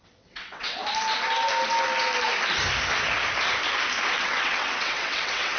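An audience applauding steadily after a short hush; the clapping starts about half a second in.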